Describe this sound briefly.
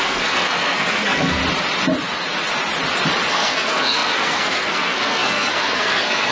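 Steady rain falling, an even hiss, with a few soft knocks.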